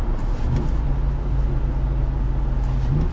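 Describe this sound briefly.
Chevrolet 4.8-litre V8 pickup engine under way through a five-speed manual.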